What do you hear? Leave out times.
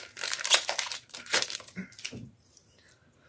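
Foil wrapper of a Pokémon card booster pack being torn open and crinkled.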